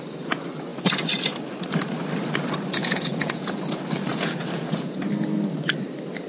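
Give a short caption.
Scattered clicks and taps over a faint steady hum.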